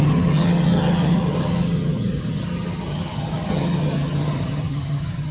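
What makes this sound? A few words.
motorbike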